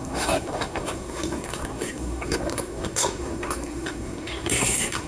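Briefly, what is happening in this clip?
Close-miked eating sounds: a person chewing and biting noodles and boiled egg.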